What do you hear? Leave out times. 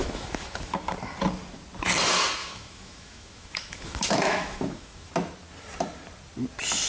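Pneumatic impact wrench on the flywheel nut of a Tecumseh small engine, giving about four short bursts.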